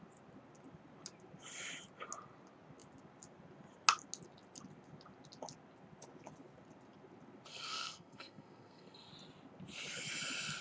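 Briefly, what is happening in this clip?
Small dog licking and mouthing a hard-candy lollipop held out to it: scattered faint clicks of tongue and teeth on the candy, broken by a few short slurping bursts.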